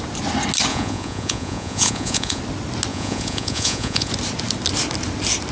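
Small scattered ticks and clicks from a precision screwdriver turning a tiny screw in a plastic doll-frame leg part while it is handled, with one sharper click a little over half a second in.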